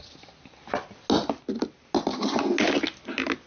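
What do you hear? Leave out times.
Handling noise from a handheld camera being moved about and set down facing up: rubbing and rustling with several sharp knocks.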